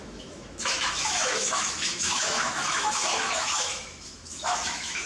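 Water splashing and pouring in a large metal washbasin as hands scoop it over a baby monkey being bathed. The splashing starts about half a second in, eases off briefly near the end, then picks up again.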